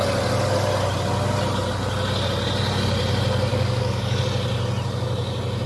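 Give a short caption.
Fuso Fighter diesel truck, loaded with oil palm fruit, pulling up a dirt incline under load.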